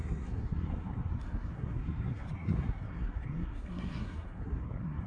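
Wind buffeting the microphone, a constant, uneven low rumble.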